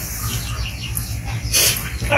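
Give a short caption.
A rooster crowing.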